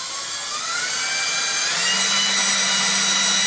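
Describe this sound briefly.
Power drill with a 1/16-inch bit boring a pilot hole into hard oak cabinet face frame.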